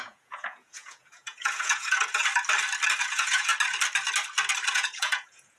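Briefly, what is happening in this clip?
Metal wire whisk beating rice water in a glass bowl.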